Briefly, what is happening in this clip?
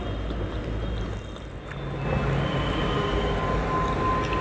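Wet eating sounds of fingers mixing rice and chicken curry on a steel plate.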